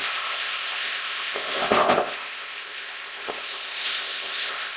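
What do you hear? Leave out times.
Saltfish and peppers sizzling in hot oil in a frying pan while being stirred with a spatula.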